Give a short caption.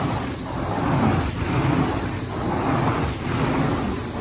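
Electric carpet-cleaning machine running steadily while it is pushed back and forth over carpet.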